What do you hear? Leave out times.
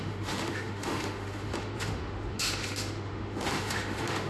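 Crinkling of a resealable plastic dog food pouch and dry kibble clattering into a small plastic bowl, in short irregular bursts over a steady low hum.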